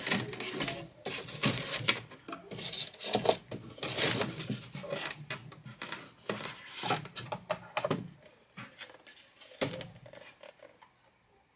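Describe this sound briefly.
Handling noise of a plastic quadcopter being worked out of the fitted foam insert of its case.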